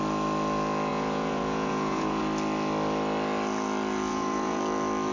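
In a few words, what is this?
sprayer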